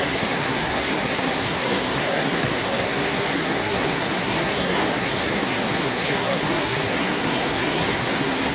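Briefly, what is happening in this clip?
Fast-flowing mountain river rushing white over rocks and boulders, a steady unbroken rush of water.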